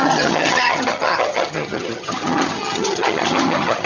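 Christmas wrapping paper being torn and crinkled off a present in quick, crackly rips, with people talking over it.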